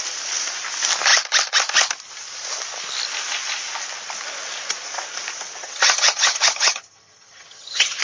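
Airsoft M16-type rifle firing on semi-automatic: three quick strings of sharp, snapping shots, about one and a half seconds in, about six seconds in, and near the end.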